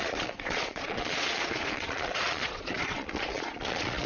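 Brown paper mailer envelope being torn open and crumpled by hand: a dense, irregular crackling rustle with many small sharp crinkles.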